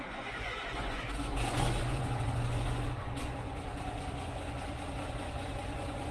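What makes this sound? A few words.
truck engine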